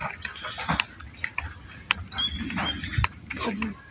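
Footsteps and small clicks on a grassy path, with a few short, high whistled bird calls about two and a half seconds in.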